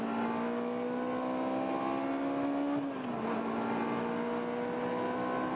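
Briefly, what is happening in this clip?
Ferrari sports car engine heard from inside the cabin, revving up through the gears.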